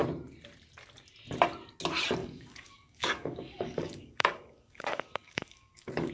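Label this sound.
sauce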